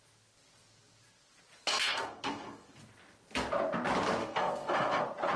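Nine-ball break shot on a pool table: a sharp crack about one and a half seconds in as the cue ball smashes into the rack, then balls clattering against each other and the cushions, with more knocks and rattles from about halfway through.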